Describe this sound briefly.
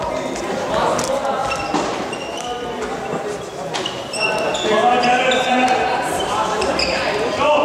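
A handball bouncing on a sports-hall floor during play, under loud shouting from players and spectators, echoing in the large hall.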